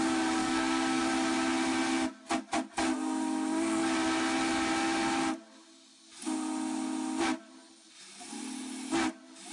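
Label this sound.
steam whistle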